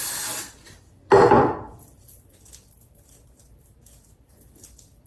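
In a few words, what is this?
spray can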